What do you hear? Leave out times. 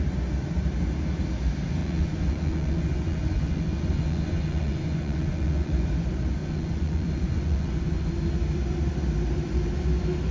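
Airbus A380-800 jet engines running steadily at taxi idle, a deep rumble with a steady whine over it.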